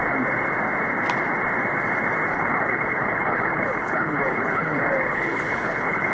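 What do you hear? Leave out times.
SDRplay RSPduo receiver audio in lower-sideband mode on the 160-metre ham band: steady static hiss, cut off sharply above about 2 kHz by the sideband filter, with a weak ham operator's voice buried in the noise.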